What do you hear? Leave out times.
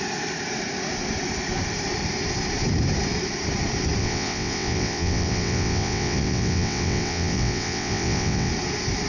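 Small gas turbine of a model jet (Evojet 90) running steadily while the jet stands still: a constant high whine over an uneven low rushing noise.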